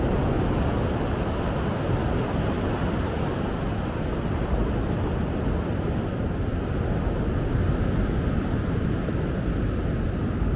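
Steady wash of surf on a sandy beach, mixed with wind rumbling on the microphone.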